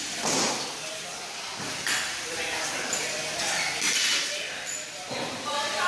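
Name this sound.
thud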